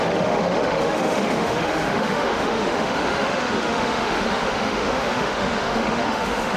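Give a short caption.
EP09 electric locomotive hauling a train of Intercity passenger coaches passing through the station without stopping.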